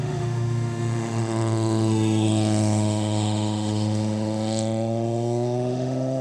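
Motorcycle engine running at a steady pace, its note rising slightly over the last couple of seconds.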